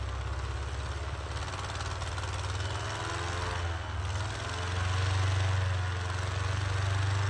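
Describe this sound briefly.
Engine running steadily.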